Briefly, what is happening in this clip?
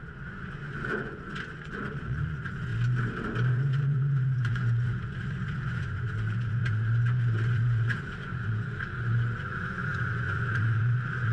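A 2003 Ford Taurus V6 race engine heard from inside the car at racing speed. The engine note climbs and drops again and again as the driver accelerates and lifts.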